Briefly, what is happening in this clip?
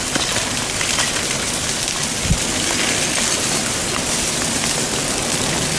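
Advancing Kīlauea ʻaʻā lava flow front crackling and clinking as its cooled, glassy crust breaks and the rubbly blocks tumble forward, giving a steady dense patter like rain. A couple of dull thumps stand out.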